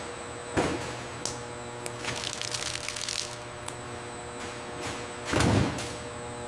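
Steady hum of processing-line machinery, broken by several sharp knocks, the loudest a heavier thud a little past halfway and another about a second later.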